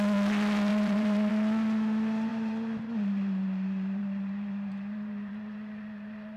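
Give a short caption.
Ford Fiesta rally car passing at speed on a gravel stage. Its engine revs rise and fall as it approaches.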